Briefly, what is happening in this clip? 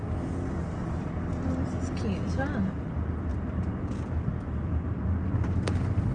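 Car engine and road noise heard from inside the cabin while driving, a steady low rumble.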